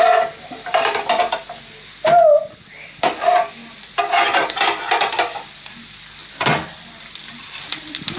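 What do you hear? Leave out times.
Metal spatula scraping and tapping on a ridged grill plate in a string of short strokes as burger patties are pressed and turned. Under the strokes the patties sizzle.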